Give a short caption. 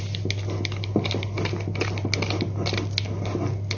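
Wire whisk mixing eggs into flour in a glass bowl, its wires making quick irregular ticks and scrapes against the glass, over a steady low hum.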